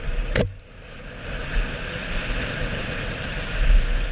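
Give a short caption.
Wind rushing over a helmet camera's microphone and tyres rolling on a dirt trail as a full-suspension downhill mountain bike descends at speed.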